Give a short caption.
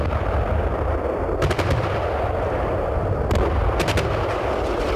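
Gunfire.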